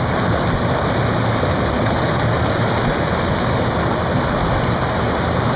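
Steady, unbroken rush of river whitewater pouring over a whitewater-park wave, the river running at about 630 cfs.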